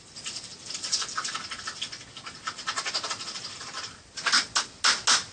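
Rummaging through small hard objects, a busy patter of clicks and rattles for a few seconds, then four sharp clacks in quick succession near the end.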